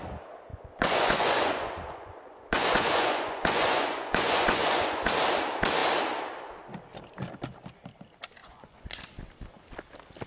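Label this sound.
rifle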